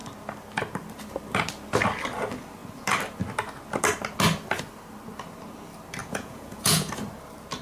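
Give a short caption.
K'nex plastic rods and connectors clicking and snapping together as they are handled and pressed into place.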